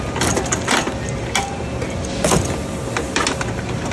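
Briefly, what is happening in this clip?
Hoses and their fittings being handled and pulled out of an aluminium diamond-plate tool case: irregular knocks, clicks and rattles against the metal, over a steady background hum.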